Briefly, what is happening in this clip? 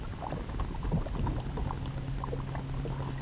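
Lake water lapping and slapping against a fibreglass bass boat's hull, with many small irregular knocks and taps over a low rumble.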